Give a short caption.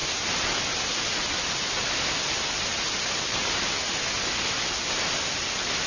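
Loud, steady static hiss like white noise, even and unchanging, strongest in the high range, with no other sound in it.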